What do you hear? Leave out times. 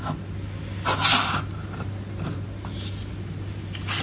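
Small hard-plastic dollhouse furniture pieces being handled and set down on a hard surface: scattered clicks, taps and light scrapes, with a few sharper knocks. A steady low hum runs underneath.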